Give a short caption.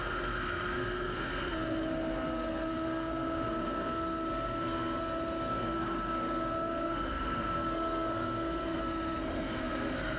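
Thunder Roadster race car's engine at high revs, heard onboard.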